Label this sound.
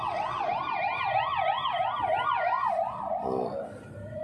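siren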